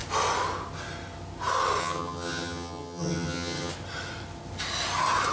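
A man breathing hard from exertion: four forceful exhales about a second and a half apart, one with a short grunt in it.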